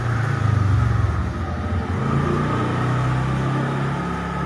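A motor vehicle's engine running close by, its low hum swelling within the first second and changing pitch about two seconds in.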